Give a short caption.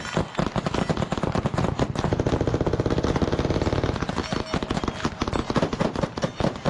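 Massed gunfire from many guns shooting at once along a firing line.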